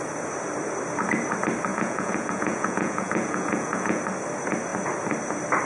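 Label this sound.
push button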